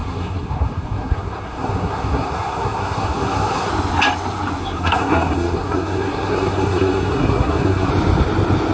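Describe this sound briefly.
JCB 210 tracked excavator's diesel engine running steadily as the machine digs and swings its bucket through soil.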